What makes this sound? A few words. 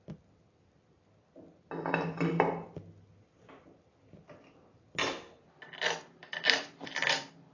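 bolts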